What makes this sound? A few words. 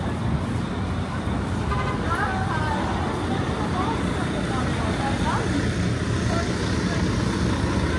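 street traffic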